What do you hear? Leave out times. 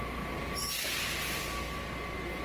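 WMATA 3000-series metro train standing at an underground platform, its onboard equipment giving a steady whine over the low rumble of the station.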